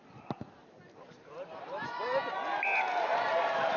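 A rugby conversion kick: a single sharp knock of boot on ball about half a second in, then spectators shouting and cheering, growing louder from about two seconds in as the kick succeeds.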